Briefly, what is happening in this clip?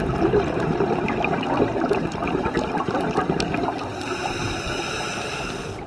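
Scuba regulator breathing underwater.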